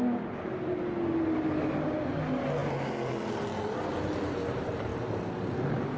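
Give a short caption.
High-performance supercar engines accelerating and revving. The engine pitch rises and falls several times.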